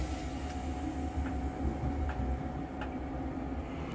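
Running noise of a Metro-North M3 electric railcar heard inside its restroom: a steady low rumble and hum, with faint clicks about once a second from the wheels on the track. A hiss fades away over the first second or two as the toilet's flush finishes.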